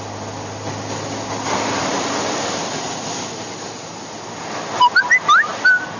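Truck tyres hissing through floodwater over the road, heard from inside the cab along with the engine's low hum. About four and a half seconds in comes a quick run of short, loud, high chirping squeaks.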